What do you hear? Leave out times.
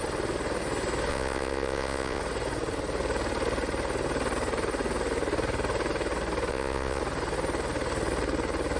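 Helicopter on the ground with its engine running and main rotor turning.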